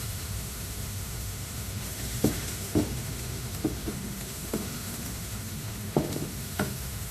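Afritada stew sizzling and bubbling in a pan, a steady hiss. From about two seconds in, a utensil knocks against the pan about seven times as the fried cubes are stirred into the sauce.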